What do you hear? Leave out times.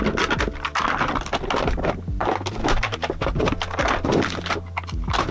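Makeup items and clear acrylic drawer organizers clicking and clattering as they are handled, lifted out and set down in a vanity drawer: a quick, irregular run of small plastic knocks with some rustling.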